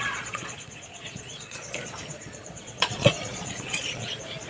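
Milk pouring from a steel bowl into an iron kadai, trailing off in the first moment, followed by a few scattered sharp clicks and knocks in the second half.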